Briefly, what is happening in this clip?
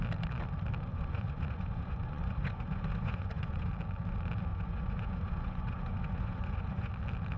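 Steady, heavy low rumble of wind buffeting the microphone and road noise from a moving bicycle, with faint light rattles now and then.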